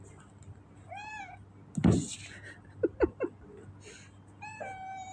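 Cat meowing twice: a short meow about a second in, then a longer, drawn-out meow near the end. Between them comes a sharp thump, the loudest sound, followed by a few light taps.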